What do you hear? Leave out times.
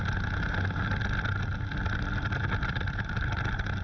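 Dirt-track race car's engine running hard at racing speed, heard from inside its cockpit as a steady drone.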